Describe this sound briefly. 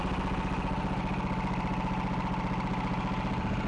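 The replacement MTD engine on a 36-inch Scag walk-behind mower, running steadily and loud enough to drown out speech.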